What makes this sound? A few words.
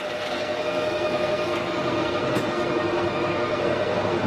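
metal lathe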